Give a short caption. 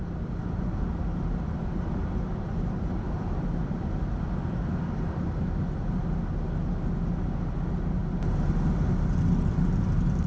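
A car driving, with steady engine and road noise.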